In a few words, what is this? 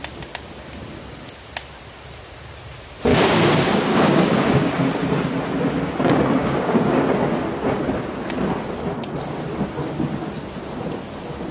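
thunderstorm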